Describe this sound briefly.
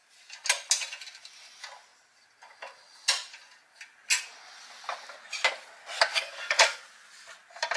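Irregular metallic clicks, taps and clinks as a pressed-steel Tonka toy dump truck is handled, its dump bed's hinge pin worked in with needle-nose pliers.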